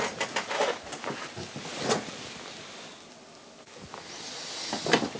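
Scattered small clicks and light rustling of handling on a workbench, then a brief soft hiss near the end.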